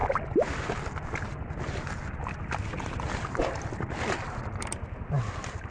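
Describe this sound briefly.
Sloshing and splashing in shallow muddy water as a person wades and works with his hands in the mud, with many short sharp splashes and squelches. A few short chirps sound faintly in the background.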